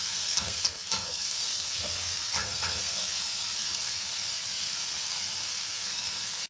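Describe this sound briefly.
Chopped green peppers and chilli paste sizzling in hot oil in a wok, with a metal spatula stirring and scraping the pan now and then.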